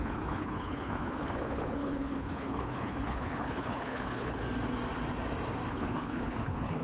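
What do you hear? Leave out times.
Steady road traffic noise: cars passing with engine and tyre noise over a heavy low rumble.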